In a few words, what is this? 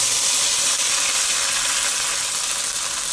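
frying sauce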